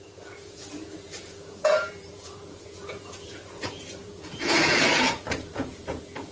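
A stainless-steel bowl set down on a concrete floor with one sharp metallic clank, about two seconds in. About three seconds later comes a short rushing hiss lasting under a second, then a few faint knocks.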